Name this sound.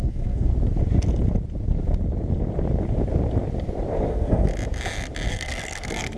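motorcycle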